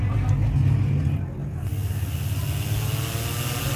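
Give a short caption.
Opened hard drive's spindle motor spinning up its bare platter as power is connected.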